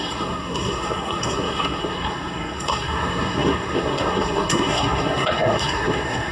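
Metal fork clinking and scraping on a plate while eggs are scooped up, a few sharp clinks, the loudest about two and a half seconds in.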